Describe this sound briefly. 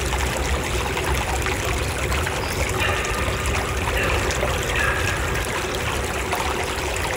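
A small creek babbling faintly and steadily.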